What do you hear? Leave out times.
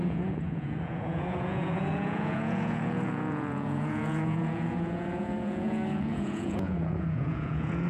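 Several folk-race (jokamies class) saloon cars' engines revving hard as the pack races past, the engine notes repeatedly rising and dropping as they accelerate and shift gears, overlapping one another.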